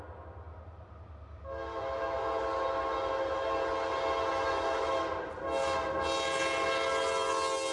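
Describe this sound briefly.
A CSX freight locomotive's air horn sounding for a grade crossing.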